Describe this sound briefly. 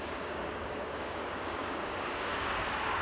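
Boeing 787-9 jet engines running at low taxi thrust: a steady jet hum and rumble with a faint held whine.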